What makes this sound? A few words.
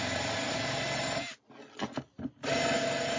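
power drill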